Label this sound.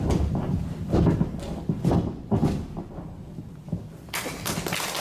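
footsteps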